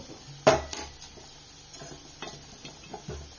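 A spatula stirring thick ragi (finger millet) dough in a steel pot, with a few sharp knocks of the spatula against the pot; the loudest knock comes just after half a second in, with smaller ones near the end.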